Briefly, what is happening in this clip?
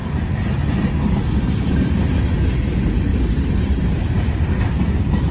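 Mixed freight train's covered hopper and tank cars rolling past close by: a steady, loud rumble of steel wheels on rail.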